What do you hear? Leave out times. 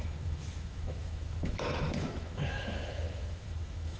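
Metal clinks of a wrench on a tractor's front-axle drain plug as it is loosened: a few separate sharp clicks.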